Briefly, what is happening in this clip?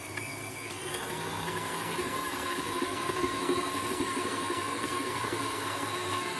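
KitchenAid Artisan stand mixer motor whirring as its flat beater mixes eggs and powdered sugar.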